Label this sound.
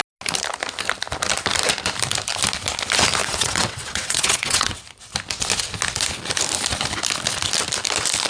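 cellophane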